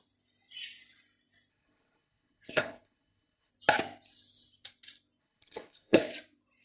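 A spoon scraping and knocking against a mixing bowl as crumbly biscuit-and-butter base is tipped and scraped out into a cake tin: a soft rustle about half a second in, then a string of sharp, short knocks and scrapes roughly once a second.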